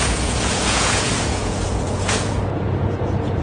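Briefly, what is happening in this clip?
Dry curled oak shavings rustling and crackling as handfuls are lifted and dropped.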